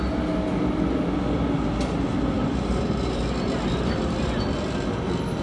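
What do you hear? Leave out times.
Street tram running past on its rails: a steady rumble of wheels on track with a low motor hum that drifts slowly in pitch.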